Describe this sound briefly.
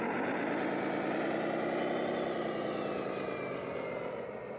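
Engine sound of an RC model Komatsu WA600-6 wheel loader, revving up and settling back several times as it works.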